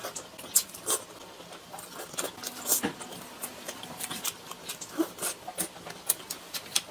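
Close-up eating sounds: wet chewing, lip smacks and slurping as boiled dumplings dipped in chili sauce are eaten, many small clicks scattered irregularly.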